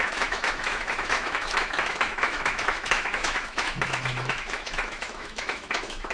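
Audience applauding: a dense patter of many hands clapping that eases off slightly near the end.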